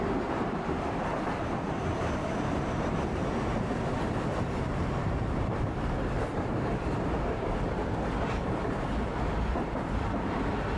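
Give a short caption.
Osaka Metro 25 series subway train running between stations, heard from inside the car: a steady rumble of wheels on rail with a few faint clicks.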